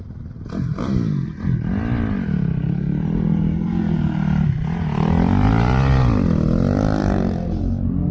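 Dirt bike engine revving up and down repeatedly as it rides past close by on sand, starting about half a second in and loudest about five and a half to six and a half seconds in.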